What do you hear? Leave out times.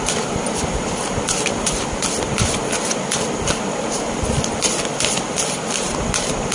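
A deck of tarot cards shuffled by hand: a rapid, irregular run of sharp card snaps and clicks as the cards riffle against each other.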